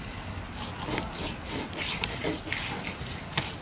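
Fillet knife scraping and rubbing through a salmon fillet against a plastic cooler lid, cutting the skin away from the flesh, in scattered soft scrapes and small clicks.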